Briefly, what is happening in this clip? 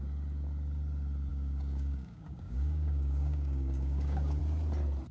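Lifted Jeep's engine revving hard in steps under load as it climbs toward the camera, loud and close.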